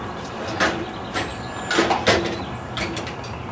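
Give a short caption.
Irregular metallic clicks and knocks of hand tools and parts being handled, about nine in all, with no steady rhythm.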